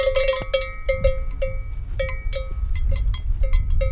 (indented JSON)
{
  "title": "loading... - Hrose in the mountain",
  "date": "2021-05-23 14:32:00",
  "description": "A horse with a bell on its neck is eating grass up in the Balkan mountain while some flies keep it company. Recorded with a Zoom H6 with the X/Z microphone.",
  "latitude": "42.95",
  "longitude": "24.28",
  "altitude": "1171",
  "timezone": "Europe/Sofia"
}